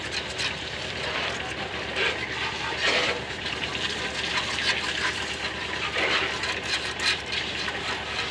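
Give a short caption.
An engine running steadily in the background, with clicks and scrapes of metal as a brake drum is worked onto an auto rickshaw's rear hub.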